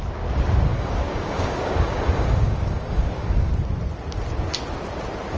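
Wind blowing in gusts: a steady rushing noise with a low rumble that swells and falls.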